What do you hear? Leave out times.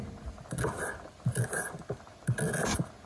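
Red onion being peeled and trimmed with a knife on a wooden chopping board: papery skin tearing and the blade scraping and knocking against the board.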